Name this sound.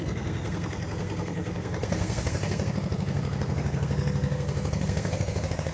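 boat engine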